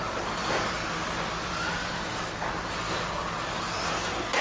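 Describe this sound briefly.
1/10-scale electric stadium trucks with 13.5-turn brushless motors racing on a dirt track: whining motors and gears rising and falling in pitch as they pass, over a steady low hum.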